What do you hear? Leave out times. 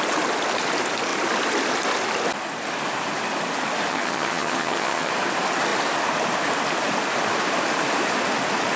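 Small mountain creek rushing over rocks in shallow riffles.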